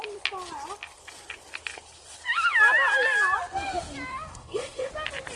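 Children's high-pitched voices: a loud squealing, wavering call a little before the middle, with quieter calls later. Scattered light clicks and crackles run through it.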